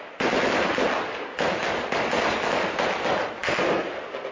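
Gunfire during street clashes: four loud reports at irregular spacing, each ringing out in a long echo that fades over about a second.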